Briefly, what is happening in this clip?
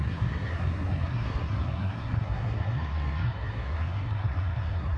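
Boeing 737 twin jet engines running at high power as the airliner rolls along the runway: a loud, deep rumble that slowly fades as the aircraft moves away.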